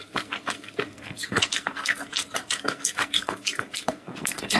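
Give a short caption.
Close-up wet chewing and smacking of a person eating soft steamed scallops, a dense run of short clicks in clusters with brief pauses between mouthfuls.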